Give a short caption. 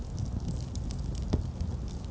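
Open wood campfire burning on the ground: frequent irregular sharp crackles and pops over a low steady rumble.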